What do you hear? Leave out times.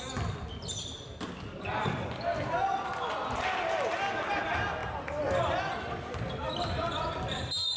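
Basketball bouncing on a hardwood gym floor during play, with voices of players and spectators calling out, echoing in the hall.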